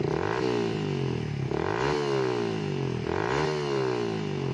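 Yamaha Vixion's single-cylinder four-stroke engine, breathing through an aftermarket stainless racing exhaust, blipped three times about a second and a half apart. Each rev rises quickly and falls back toward idle.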